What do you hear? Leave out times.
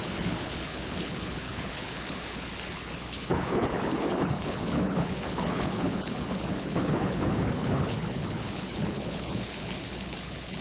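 Heavy rain pouring down during a severe thunderstorm, with loud rolling thunder.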